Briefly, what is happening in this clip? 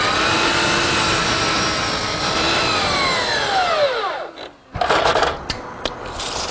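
DeWalt sliding compound miter saw running at full speed through a crosscut in a board.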